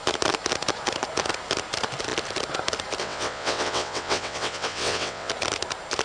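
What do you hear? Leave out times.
Model trains running on a model railway layout.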